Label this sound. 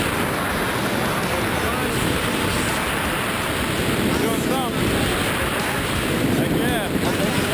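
wind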